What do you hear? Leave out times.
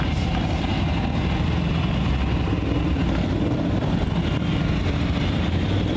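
A procession of motorcycles riding slowly past, many engines running together in a loud, steady low drone.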